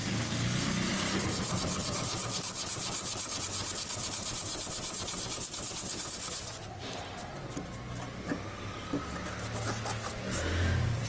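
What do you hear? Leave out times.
Sandpaper rubbed back and forth over the rusty steel blade of a pair of sewing thread snips, sanding off the rust in a steady rhythm of scratchy strokes.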